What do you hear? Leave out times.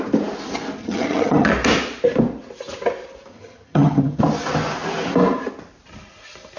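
3-ply plywood nesting apple boxes being slid into one another, wood rubbing and scraping on wood with knocks as each box seats.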